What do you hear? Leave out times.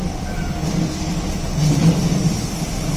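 Running noise of a JR 185-series electric train travelling at speed, heard inside the carriage.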